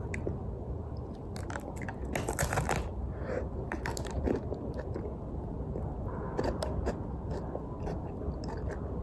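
Plastic film wrapper of a Häagen-Dazs Crispy Sandwich ice cream being peeled open by hand: faint, scattered crinkles and crackles, with a louder cluster about two and a half seconds in.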